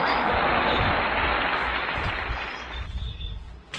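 Applause: dense, even clapping that dies away about three seconds in.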